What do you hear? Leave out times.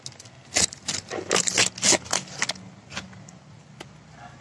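Handling noise at a stingless-bee box hive.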